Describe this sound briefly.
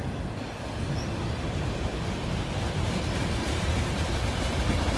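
Freight cars of a passing train, autoracks and a boxcar, rolling by.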